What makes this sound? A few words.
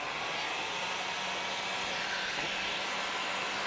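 heat gun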